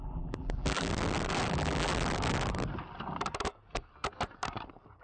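A car crash recorded by a dashcam. A loud collision noise starts about a second in and lasts about two seconds, followed by several sharp knocks and clicks, and then the sound dies away.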